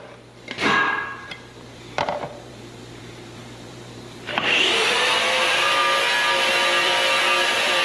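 A few short scraping strokes, like body filler being mixed with a spreader. About four seconds in, a handheld power tool starts abruptly and runs at a loud, steady whine.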